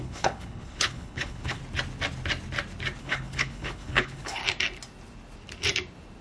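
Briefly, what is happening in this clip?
Small steel screws and metal parts clinking against each other and the bench, many separate sharp clicks.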